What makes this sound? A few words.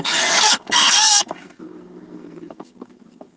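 orbital sander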